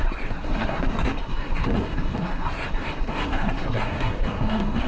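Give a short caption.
Cabin noise of a Hino RK8 260 coach on the move: steady diesel drone, road noise and body rattles.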